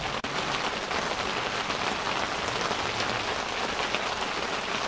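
Steady rain falling on the tent: an even hiss with scattered drop ticks.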